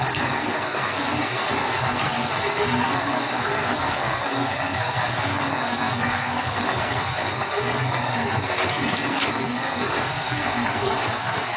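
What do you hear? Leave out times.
Steady hiss and sizzle of a karahi of curry cooking on a gas burner, steaming under a heap of raw Malabar spinach (pui shak) leaves, with a few short clicks.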